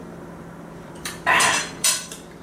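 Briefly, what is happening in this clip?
A metal fork scraping and clinking against a ceramic plate.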